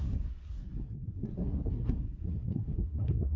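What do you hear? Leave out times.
Wind buffeting the microphone in a steady low rumble, with footsteps on a rough, rocky hill path.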